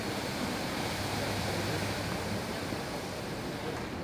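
Large split-flap departure board updating: many flaps flipping at once, blending into a dense, steady rattling clatter.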